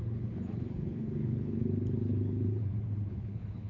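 Road traffic: a motor vehicle's engine running with a low, steady hum, growing louder about a second in and easing off near the end.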